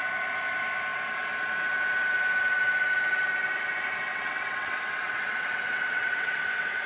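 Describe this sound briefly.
Model Class 66 diesel locomotive running past with a train of wagons on a model railway.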